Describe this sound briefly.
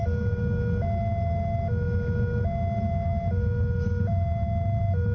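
Railway level-crossing alarm sounding a repeating two-tone high-low warning, over the steady low rumble of a diesel-hauled train of fuel tank wagons rolling through the crossing.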